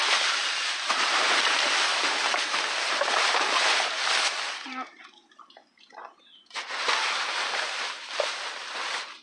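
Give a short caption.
Plastic bags crinkling and rustling as they are handled and rummaged through, in irregular bursts with many small crackles.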